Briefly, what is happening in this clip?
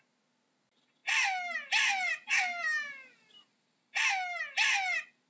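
Jackal calling: a run of high, short yelps in groups of one to four, each yelp sliding down in pitch.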